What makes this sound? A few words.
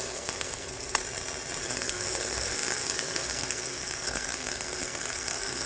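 welding arc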